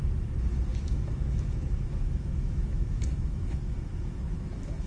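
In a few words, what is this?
electric chainsaw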